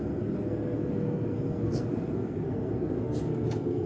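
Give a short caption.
Electric train running, its traction motors whining in several tones that slowly fall in pitch as it slows, over a steady low rumble, with a few short clicks.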